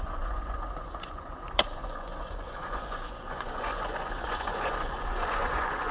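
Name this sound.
skateboard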